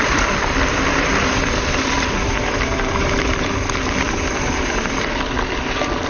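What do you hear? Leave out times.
Wind rushing over the microphone and mountain-bike tyres rolling on a loose gravel track.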